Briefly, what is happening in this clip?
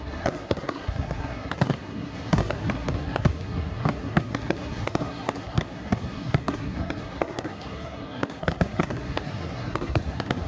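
Fireworks finale: a dense, continuous run of aerial shell bangs and crackling.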